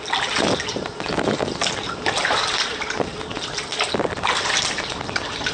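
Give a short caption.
Water splashing and dripping in irregular small splashes, from kayak paddle strokes and small waves slapping against the concrete pilings of a pier.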